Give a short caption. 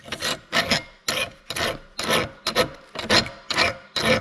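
Fine hand file rasping along the cutting edge of a dull baler knotter knife to sharpen it: a quick run of short strokes, a brief pause.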